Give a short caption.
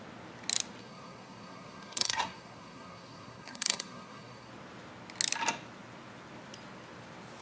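Socket ratchet snugging down the centre bolt of a two-stroke motorcycle's magneto.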